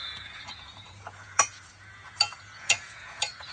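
Sharp metallic clinks of metal on metal, irregular, about two a second from roughly a second in, as a loosened bolt is worked free from a cast iron bench leg.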